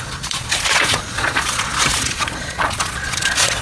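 Paper envelope and a clear plastic sticker sleeve rustling and crinkling as they are handled and opened by hand, with a patter of irregular crackles.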